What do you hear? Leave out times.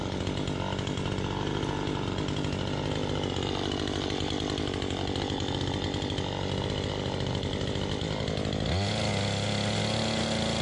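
Gas chainsaw cutting through leafy branches, the engine pulling down under load as the chain bites.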